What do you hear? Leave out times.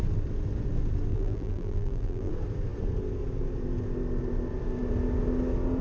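Porsche Cayman GT4's flat-six engine on track at high revs.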